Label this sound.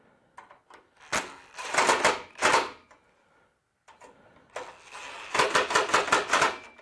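impact driver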